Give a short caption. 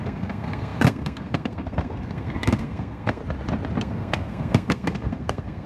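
Aerial fireworks display: a dense, irregular string of sharp bangs and crackles from bursting shells.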